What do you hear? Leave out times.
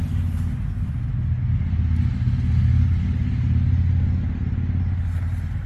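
The 1976 Ford F-250's V8 engine idling steadily, a low even hum, heard over the open engine bay.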